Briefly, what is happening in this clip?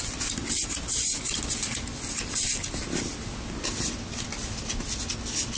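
Yu-Gi-Oh trading cards being handled and sorted by hand.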